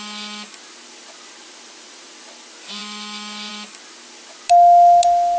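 An alarm buzzing, two pulses of about a second each, three seconds apart, a wake-up signal. Near the end a sudden loud note starts and rings on, with a few sharp clicks over it.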